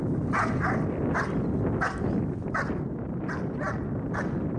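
German Shepherd barking repeatedly at a decoy during protection training: a run of about eight sharp barks, roughly one every half second to second.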